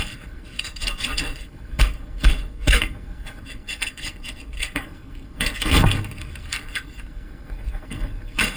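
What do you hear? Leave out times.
Sheet-metal smoke pipe of an oil furnace being worked apart by hand: a string of sharp metallic knocks and rattles.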